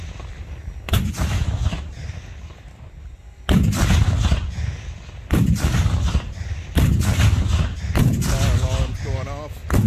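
A battery of black-powder cannons firing a salute in turn: six loud booms a second or two apart, each trailing off in a rumbling echo.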